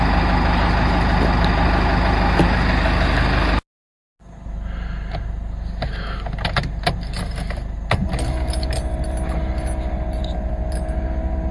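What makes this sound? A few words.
car ignition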